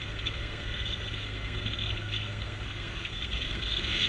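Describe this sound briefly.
Motorcycle riding along a road, heard from a camera mounted on the bike: a low steady engine hum under wind rushing past the microphone, the hiss swelling and dropping several times.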